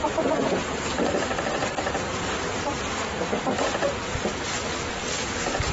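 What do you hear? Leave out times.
Small flock of chickens, a rooster and hens, clucking quietly in short scattered calls.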